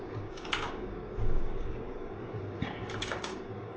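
A few scattered computer keyboard keystrokes: a single click early on and a short cluster about three seconds in, over a faint steady hum.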